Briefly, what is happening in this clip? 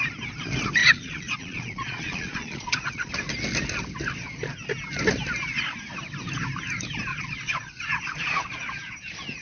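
A flock of chickens penned in a chicken tractor, many birds calling at once in a steady overlapping chatter of short high calls.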